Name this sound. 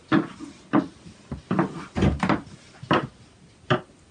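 knocks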